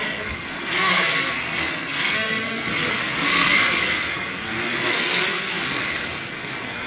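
Motocross bike engines running and revving, the sound swelling and easing several times.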